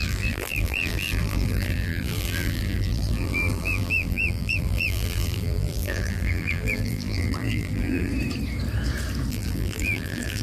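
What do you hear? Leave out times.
Mute swan cygnets peeping.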